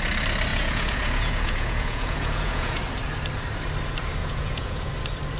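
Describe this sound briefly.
Steady low rumble of a truck's diesel engine idling nearby, heard from inside a parked truck cab, with a few faint clicks.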